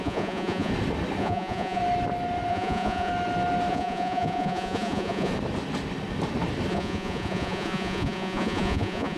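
Loud rolling noise and wheel clatter of an express train, heard from an open coach door while another train runs alongside on the next track. A single long train horn sounds about one and a half seconds in and holds steady for about three and a half seconds.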